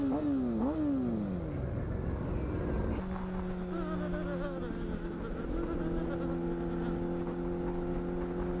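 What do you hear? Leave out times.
Kawasaki ZX-6R inline-four engine heard from the saddle, with wind rushing over the microphone.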